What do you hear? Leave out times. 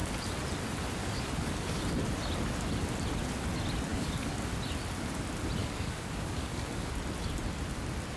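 Steady rain with thunder rumbling low.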